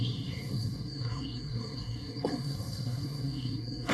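Insects trilling steadily in the background as one continuous high-pitched tone, with a short click about halfway through and a single louder sharp knock near the end.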